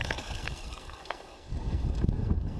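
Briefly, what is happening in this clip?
Cyclocross bike ridden hard over rough dirt and grass, the frame and components rattling and knocking over bumps, with wind buffeting the microphone.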